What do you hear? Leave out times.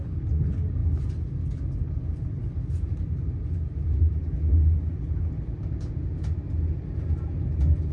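Passenger train running at speed, heard from inside the carriage: a steady low rumble of the rolling train with faint scattered clicks.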